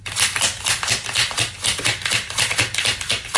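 Tarot cards being shuffled by hand to draw a clarifier card: a rapid, uneven run of sharp card clicks, several a second.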